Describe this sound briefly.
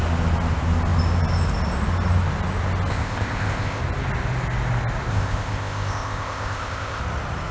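Street traffic noise.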